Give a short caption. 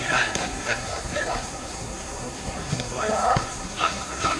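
Footballers shouting short calls to each other across an outdoor pitch during play.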